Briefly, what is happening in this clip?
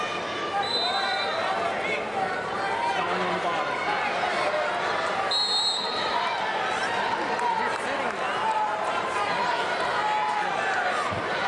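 Crowd of spectators and coaches shouting over each other in a large echoing gym during a wrestling bout.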